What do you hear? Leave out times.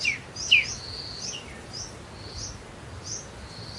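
Bird chirping.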